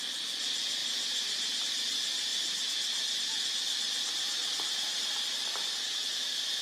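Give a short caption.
Steady, high-pitched drone of insects buzzing.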